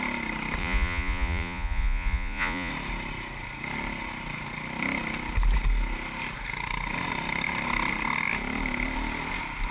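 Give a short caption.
Dirt bike engine running and revving up and down over uneven trail, heard close up from a camera on the bike, with occasional low thumps.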